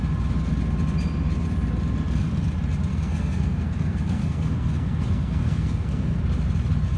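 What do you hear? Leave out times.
Passenger ferry's engines running with a steady low rumble, mixed with the rush of the propeller wash churning behind the boat.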